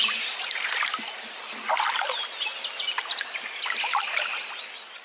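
Outdoor ambience of scattered short chirps and light splashing water, fading out near the end.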